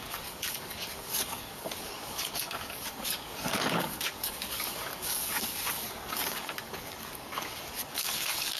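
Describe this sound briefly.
Handling noise on a plastic toy ride-on car as it is wiped with a cloth.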